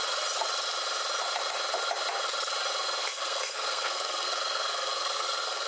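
A steady hum runs throughout, with a few faint metallic clicks of zigzag sofa springs being pulled and seated into their metal clips on the wooden frame, two of them close together in the middle.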